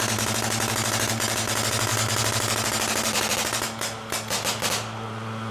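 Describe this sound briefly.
Paintball markers firing many shots in rapid, irregular strings over a steady low hum.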